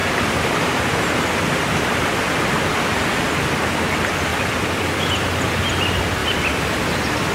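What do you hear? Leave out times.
Steady rushing of a forest stream.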